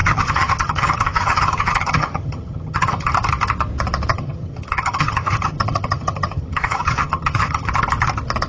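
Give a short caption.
Fast, continuous typing on a mechanical keyboard with Alps Salmon switches and Apple Extended Keyboard II keycaps: a dense stream of keystroke clacks, broken by a few brief pauses.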